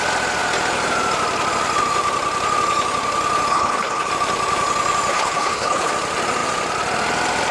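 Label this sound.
sawmill engine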